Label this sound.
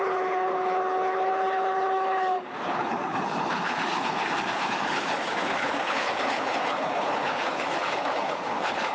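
steam train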